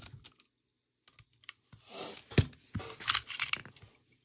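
Clicks and clatter of plastic and metal parts of an airsoft M4 being handled on a work mat during disassembly, with one sharp knock about halfway through and a quick run of rattling clicks after it.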